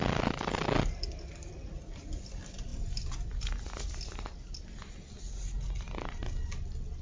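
Handling noise of a phone being moved about: scattered light clicks and rustles over a low hum, after a steady rushing hiss that cuts off suddenly about half a second in.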